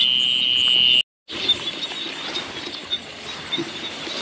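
Night-time insect chorus of crickets: a steady, high chirring until a brief dropout about a second in, then a busier mix of high chirps with faint clicks and patter.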